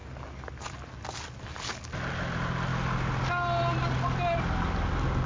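Car engine idling, a steady low hum that gets louder about one and a half seconds in. Around the middle, a few short high-pitched calls sound over it.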